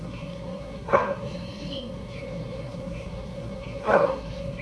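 Baby dove being hand-fed, sucking seed mash from between fingers the way it sucks crop milk from its mother's throat. Two short, louder feeding noises come about a second in and again about four seconds in, over faint high chirps that repeat.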